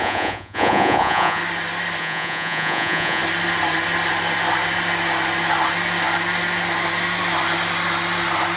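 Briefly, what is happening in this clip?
Countertop blender motor running steadily as it blends a thick cornmeal cake batter.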